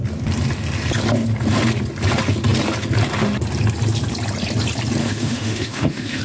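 Kitchen tap turned on and running water splashing through a plastic bowl of chopped cabbage, with the rinse water poured off into a stainless steel sink, as the cabbage is washed. The water starts suddenly and runs steadily.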